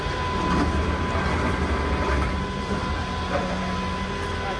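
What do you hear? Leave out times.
Volvo high-reach demolition excavator running steadily.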